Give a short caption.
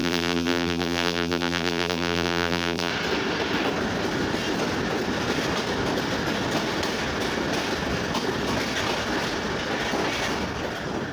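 Passenger train running along the track, loud and steady, heard from an open carriage doorway.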